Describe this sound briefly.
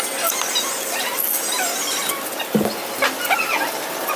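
Sporadic sharp scrapes and clicks with small squeaks between them, from hand tools working fresh cement.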